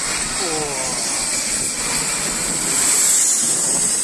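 Small jet aircraft on final approach passing low overhead, its jet engine noise swelling to its loudest about three seconds in.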